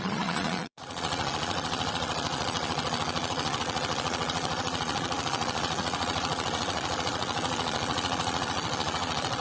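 Wooden fishing boat's engine running steadily under way, with a rapid even beat; it cuts out for an instant about half a second in.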